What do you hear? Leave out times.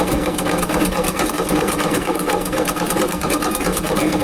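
Vintage sewing machine running at a steady speed, its mechanism clattering in a rapid, even rhythm.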